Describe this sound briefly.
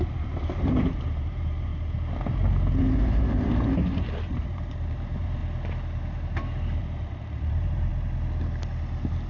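Range Rover Sport's engine running low and steady as the SUV crawls slowly over a rocky trail, with a few sharp knocks and clicks scattered through it.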